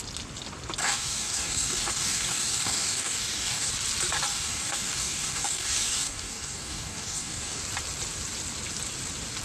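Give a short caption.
Tadka being made.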